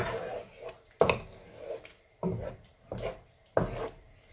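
Wooden spoon stirring a thick tomato and chilli sauce in a non-stick pan: a series of scraping strokes against the pan, about one a second.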